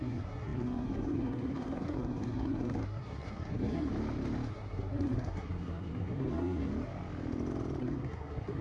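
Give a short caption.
Off-road dirt bike engine revving.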